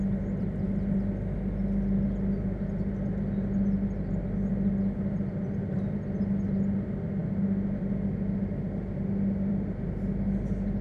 Biergarten, Tempelhofer Feld, Berlin - generator hum
the nearby Biergarten is powered by a diesel generator engine. checking the redundant sonic pattern by moving here and there. not exactly exiting, but since the beer garden seems to be established, it's sounds have become part of the soundscape at this spot, so.
(Sony PCM D50, DPA4060)